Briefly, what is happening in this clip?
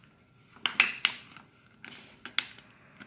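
Thin disposable plastic water bottle crinkling and clicking in irregular bursts as it is gripped and nudged.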